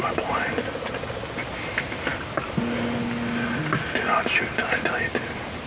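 Hushed whispering, in short breathy phrases at the start and again about four to five seconds in, with a few soft clicks and a brief low steady hum about three seconds in.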